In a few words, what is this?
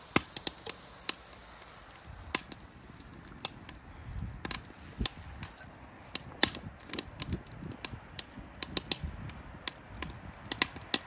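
knife chopping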